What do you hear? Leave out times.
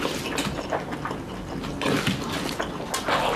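Close-miked eating sounds: wet chewing and lip smacks, with fingers squishing and gathering curry-soaked rice on a banana leaf.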